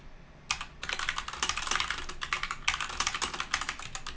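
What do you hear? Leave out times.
Fast typing on a computer keyboard.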